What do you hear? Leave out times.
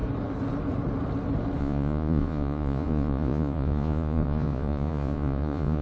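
Steady rush of wind buffeting the microphone and road rumble from a moving bike.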